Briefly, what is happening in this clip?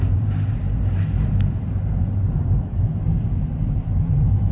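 Steady low rumble inside a moving Maokong gondola cabin as it rides along its cable.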